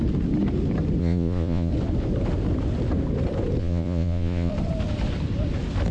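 Steady wind buffeting the microphone and water rushing past a Hobie FOX sailing catamaran under sail, a continuous rough noise heaviest in the low end.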